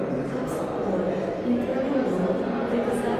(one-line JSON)
{"title": "Rijeka, Croatia, Night Of Museums - Night Of Museums 2017 - MMSU", "date": "2017-01-27 20:15:00", "description": "Night Of Museums 2017 Rijeka", "latitude": "45.33", "longitude": "14.44", "altitude": "20", "timezone": "GMT+1"}